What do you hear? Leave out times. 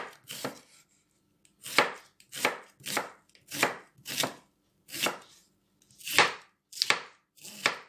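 Kitchen knife slicing an onion thinly on a wooden cutting board.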